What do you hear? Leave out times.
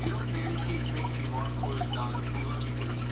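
Aquarium filter running: water trickling and dripping over a steady low hum.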